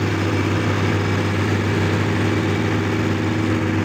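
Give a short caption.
Diesel injection pump test bench running steadily, its motor turning an inline diesel injection pump, with a low, even hum.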